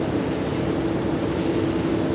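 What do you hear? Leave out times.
Waterside ambience: wind buffeting the microphone and water washing, with a steady engine drone underneath.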